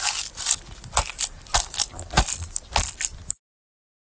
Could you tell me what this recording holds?
Squish from a pot of overcooked rice and a spoon.
Foley, Gross, Slosh, Squish, Wet